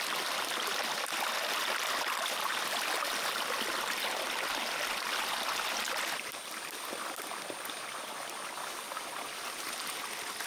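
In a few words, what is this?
fire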